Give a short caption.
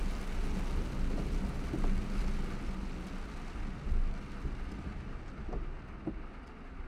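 A car driving through a heavy downpour: steady rain and road noise with scattered sharp ticks of drops.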